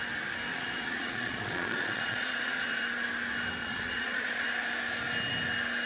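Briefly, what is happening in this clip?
Milwaukee M18 FUEL cordless leaf blower running, a steady loud rush of air with a high motor whine, blasting water off a wet car hood.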